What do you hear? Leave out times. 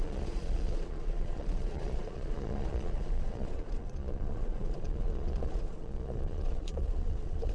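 Mercedes SLK 55 AMG's V8 engine under acceleration, heard from inside the car. Its note rises in pitch through two long pulls and drops sharply at each gear change.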